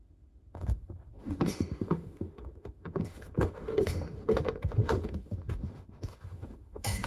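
Irregular clicks, knocks and light rattles of something being handled, with a brief low hum near the end.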